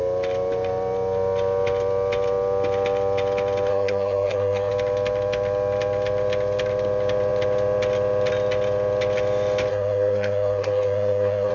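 A loud, steady whining tone from a noise-making machine, rising in pitch at first and then holding: the 80 decibels of 'unpleasant noises' of a noise-fatigue experiment. Typewriter keys clack irregularly throughout.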